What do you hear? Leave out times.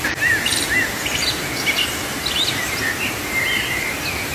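Steady rush of the Athabasca River's whitewater through a narrow rock canyon.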